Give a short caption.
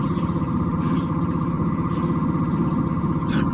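Cabin of a moving LAZ E301D1 trolleybus: the electric traction drive's steady hum of several held tones over road rumble.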